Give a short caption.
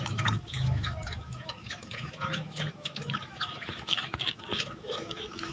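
Goat kid eating cut watermelon from a steel bowl: faint, irregular wet chewing and crunching clicks, with the odd tap of its muzzle against the bowl.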